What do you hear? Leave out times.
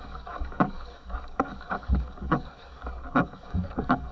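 Water splashing and churning at the stern of a racing canoe under way.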